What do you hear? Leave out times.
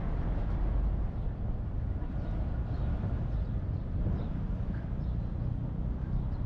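Steady low rumble of wind buffeting the camera's microphone, with faint bird chirps above it.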